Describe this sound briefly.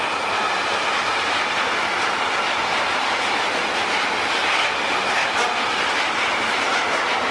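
Container freight train passing close by behind a class 187 Traxx 3 electric locomotive: the steady rolling noise of the wagons' wheels on the rails.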